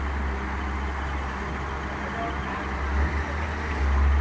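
Hitachi wheeled excavator's diesel engine running steadily while the machine works its arm, with a constant low hum.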